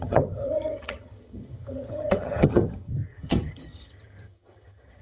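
A few sharp knocks and bumps among a person's low voice, as someone shifts about in a cramped hiding place; it goes quiet near the end.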